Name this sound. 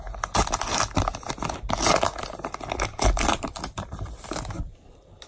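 card pack wrapper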